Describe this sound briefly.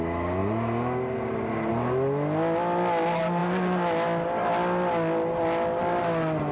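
1000cc dune buggy's engine revving up and down as it is driven over sand, its pitch climbing and dropping several times with the throttle, over a steady rush of wind.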